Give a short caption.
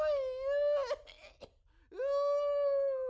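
A man's loud, high, drawn-out yells of joy.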